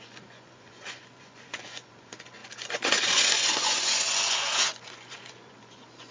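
Thin protective paper being peeled off a model kit's decal sheet: a few light rustles, then a loud crackling rustle of paper lasting about two seconds, a few seconds in.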